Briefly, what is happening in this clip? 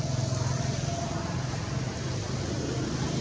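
Motor vehicle traffic.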